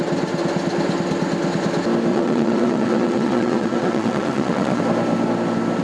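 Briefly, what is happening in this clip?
Tractor engine running steadily with a drum chipper hitched on, giving an even mechanical hum.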